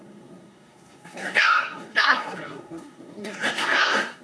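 Eight-week-old Lab and Australian Cattle Dog mix puppies barking in play: a few short, high barks begin a little over a second in, and a longer run of barks comes near the end.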